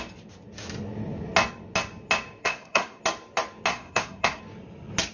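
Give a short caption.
Hand hammer striking red-hot 80CrV2 steel on a cast steel anvil, drawing out the blade of a bowie knife.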